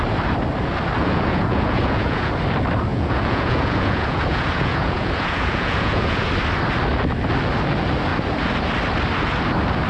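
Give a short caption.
Yamaha XT250's single-cylinder engine running on the move, buried under heavy wind rush on the microphone.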